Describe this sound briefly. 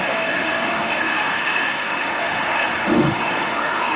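GWR Manor class two-cylinder 4-6-0 steam locomotive pulling away from a stand: a steady hiss of steam.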